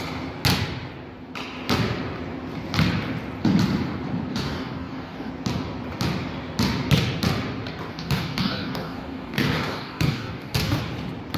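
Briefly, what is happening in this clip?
Basketballs bouncing on a hardwood gym floor as two players dribble and shoot.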